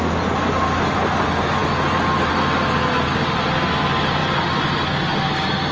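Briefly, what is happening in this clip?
Heavy diesel engine of earthmoving machinery running steadily at a constant pitch.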